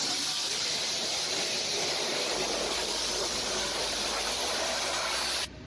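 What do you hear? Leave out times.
Pressure-washer lance spraying high-pressure water onto a car, a loud steady hiss of spray.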